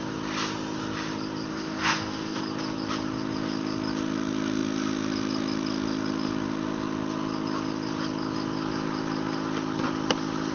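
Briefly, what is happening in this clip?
Steady mechanical hum of an aquarium air pump feeding the bubbling air line.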